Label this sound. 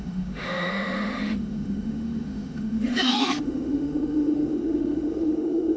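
sheep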